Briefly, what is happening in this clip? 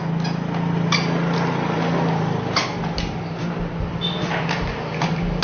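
Irregular sharp plastic clicks and taps, about a dozen, as a baby handles and knocks a small toy, over a steady low hum.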